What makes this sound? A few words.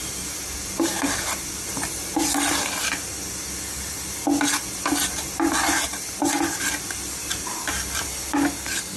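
spatula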